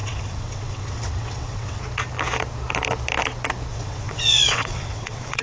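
Animal calls: several short, harsh calls in a cluster, then one drawn-out pitched call, then a few sharp clicks near the end, over a low steady hum.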